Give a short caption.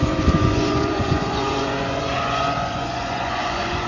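Radio-controlled scale model helicopter in flight: a steady whine of several tones over rotor noise.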